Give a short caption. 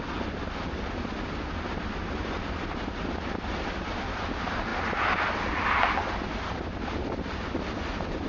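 Steady road and wind noise from a car driving on a two-lane highway.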